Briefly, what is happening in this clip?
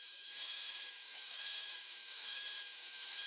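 Angle grinder running with a steady high whine, its disc grinding against saw-blade steel in a vise.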